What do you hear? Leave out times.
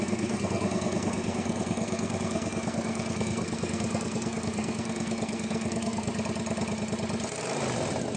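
Triumph America parallel-twin motorcycle engine idling steadily.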